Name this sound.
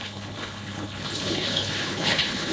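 water tap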